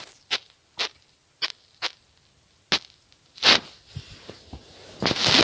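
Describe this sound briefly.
Handling noise.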